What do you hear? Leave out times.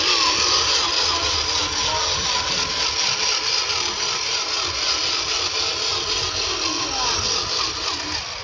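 Small electric motor and gearbox of a 1/10-scale RC rock crawler whining as it crawls, the pitch wavering up and down with throttle and load.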